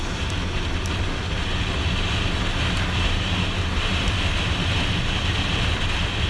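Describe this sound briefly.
Wind rushing over a camera on a sport motorcycle at highway speed, with the bike's engine running underneath as a steady low drone.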